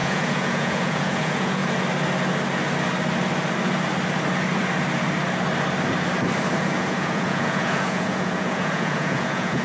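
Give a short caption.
KiHa 48 diesel railcar's engine running under power, heard inside the car as the train pulls away.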